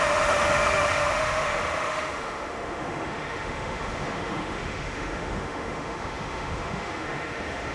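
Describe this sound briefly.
Tractor engine running steadily under load while pulling a 4.5 m Agricola seed drill, with a steady whine over a low rumble.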